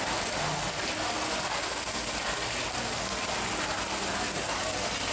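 Beef, sliced pork and shrimp sizzling on a hot tabletop grill: a steady, even hiss.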